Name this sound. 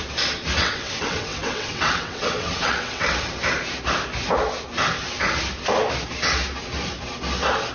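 scrub brush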